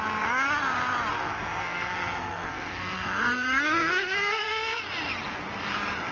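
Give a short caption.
Ported VX .18 two-stroke nitro engine of an HSP on-road RC car, revving up and dropping back several times as the car laps the track, with its pitch climbing in long sweeps and falling away between them.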